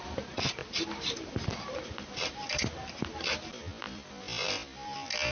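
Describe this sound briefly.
Small carving knife cutting and picking out the sound window of a wooden bird call, heard as faint, irregular scratches and ticks of the blade in the wood.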